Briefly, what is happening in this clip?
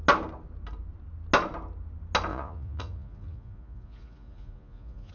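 MFH bolo machete chopping into a weathered wooden plank.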